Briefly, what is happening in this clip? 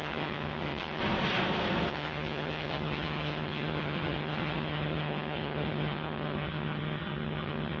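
Airliner's engines heard passing by.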